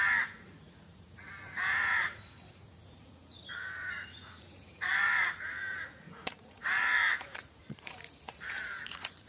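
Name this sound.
animal call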